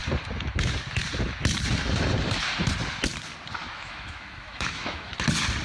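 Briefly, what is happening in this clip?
Rifle shots from a line of prone target shooters firing 7.62 mm single-shot bolt-action target rifles: about a dozen sharp cracks at irregular intervals, each with a brief echo, over wind rumbling on the microphone.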